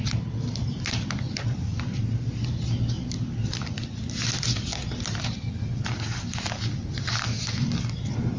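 Thin plastic protective film being peeled off the back of a new smartphone, crinkling and crackling, with a few sharp clicks; loudest about a second in, with more bursts about four and a half and seven and a half seconds in.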